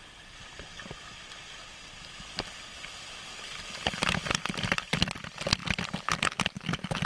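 A small waterfall running over a rock slab into a pool, a steady rush of water. About three and a half seconds in, the falling water and spray strike the camera directly, with dense, loud, irregular splattering and crackling on the lens housing.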